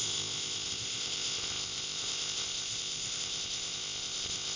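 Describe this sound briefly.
MIG welding arc from a Tenya NBC-288 welder laying a bead: a loud, steady hissing crackle.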